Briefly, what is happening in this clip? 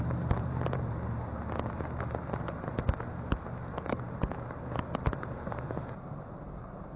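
Heavy thunderstorm rain.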